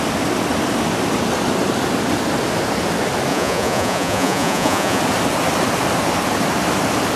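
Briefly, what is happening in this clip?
Water rushing steadily down a small rocky cascade in a stream channel, an even, unbroken noise.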